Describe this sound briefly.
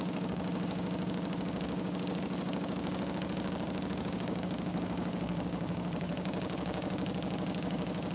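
Harley-Davidson Shovelhead air-cooled V-twin running under way on a chopper, a steady, loud, lumpy exhaust beat with pitch dipping and recovering a few times as the throttle changes.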